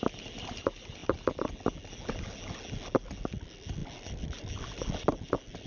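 Footsteps wading quickly through shallow water, heard as irregular knocks and splashes over a steady wash of water and wind, with some handling bumps on the rod. The sound cuts off abruptly just before the end.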